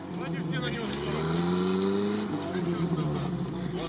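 Off-road vehicle's engine running under load in snow, climbing in revs for about a second and a half and then easing back.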